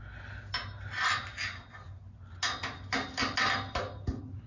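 A bent 3/8-16 steel bolt scraping and clicking against a welded-in steel sleeve as it is pushed into it: short rasps of metal rubbing on metal, then a run of ticks, loudest about three and a half seconds in. Being bent, the bolt binds and won't slide all the way through.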